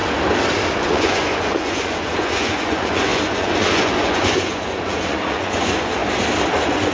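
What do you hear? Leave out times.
Freight cars of a long mixed freight train rolling past: a steady rumble of steel wheels on the rails, with a clicking rhythm as the wheels cross rail joints.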